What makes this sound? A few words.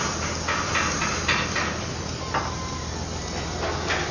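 ship engine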